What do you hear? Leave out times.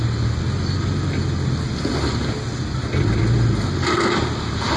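Range Rover engine working at low speed as the truck crawls over rock.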